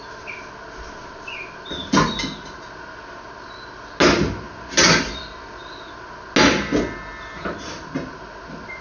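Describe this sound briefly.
Metal cookware clanking as pots and lids are shifted on the stove and a steel frying pan is pulled out: a series of sharp knocks.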